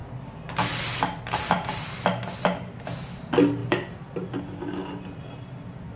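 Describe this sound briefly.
Aluminium bar-clamp pressure cooker being opened after cooking rice.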